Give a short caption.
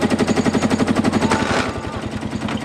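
Old tractor engine running while the tractor drives along, a loud, rapid, even chatter of exhaust pulses from its upright stack.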